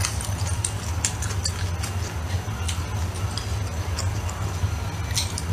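Close-miked chewing of a mouthful of food, with irregular small wet mouth clicks over a steady low hum.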